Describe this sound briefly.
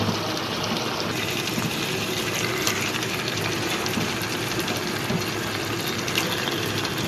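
Spiced onion masala sizzling and frying in a kadai as it is stirred with a spatula.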